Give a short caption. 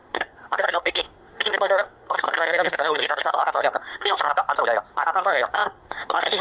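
A man talking in short phrases, his voice thin and tinny with little low end, as if played through a phone or small speaker.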